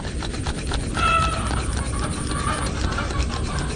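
Plastic clicking and short high squeaks as the orange PVC pipe of a homemade air gun is gripped and twisted in the hands: a quick run of clicks in the first second, then a few brief squeaks.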